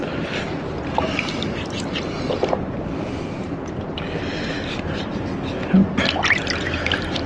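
Water sloshing and trickling in a basin as fig cuttings are rubbed and rinsed by hand, with a few light clicks and a louder spell of splashing about six seconds in.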